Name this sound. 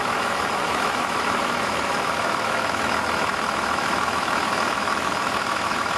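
diesel engine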